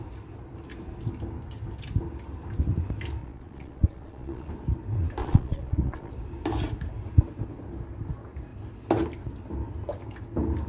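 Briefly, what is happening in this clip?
Metal tongs clinking and scraping against a metal pot while stirring spaghetti in boiling water, with water sloshing.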